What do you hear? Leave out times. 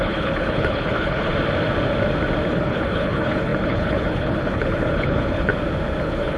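Steady rush of airflow over a hang glider's wing and its wing-mounted camera in flight.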